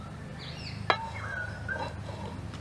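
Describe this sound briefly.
Birds chirping with short, scattered calls throughout, while a wooden stirring stick knocks against a metal pan a few times.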